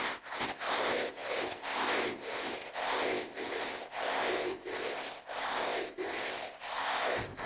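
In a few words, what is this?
scrub brush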